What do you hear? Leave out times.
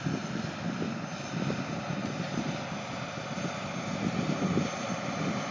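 John Deere 9330 four-wheel-drive tractor running steadily under load as it pulls a field cultivator through tilled soil.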